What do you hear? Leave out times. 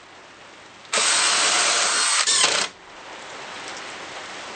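Cordless drill running into OSB board, boring pilot holes and driving screws.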